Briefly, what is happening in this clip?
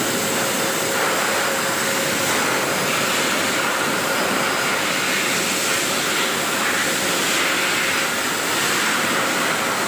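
Pet grooming dryer blowing steadily: a loud, even rush of air with a faint motor whine.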